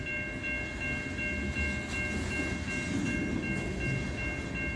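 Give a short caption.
Freight train cars rolling past on the track, a steady loud rumble of wheels on rail, with a steady high-pitched ringing tone held over it.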